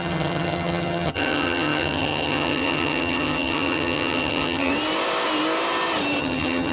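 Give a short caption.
Tractor running in the field pulling a grain cart, its engine and drivetrain giving a steady whine that dips and shifts in pitch now and then.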